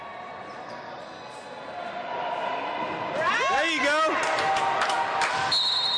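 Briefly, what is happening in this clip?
A basketball bouncing on a hardwood gym floor amid echoing crowd chatter in a large gym, with a few brief high squeaks.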